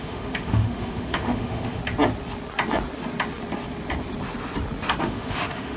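Scattered light clicks and ticks, irregularly spaced, from a classical guitar's tuning machine and a new low E string being handled and turned at the headstock.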